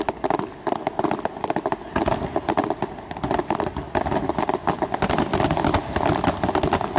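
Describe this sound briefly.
Aerial fireworks display.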